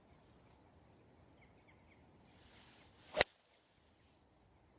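Number 2 hybrid (rescue club) striking a golf ball off turf: a faint swish of the downswing, then one sharp crack of impact about three and a half seconds in.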